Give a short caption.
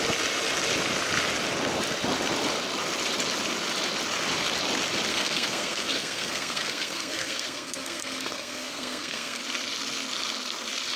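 Mountain bike rolling along a dirt road: a steady rush of tyre noise with wind on the microphone.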